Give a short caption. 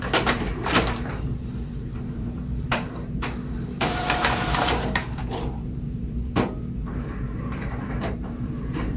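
HP Photosmart 7960 inkjet printer feeding and printing an envelope.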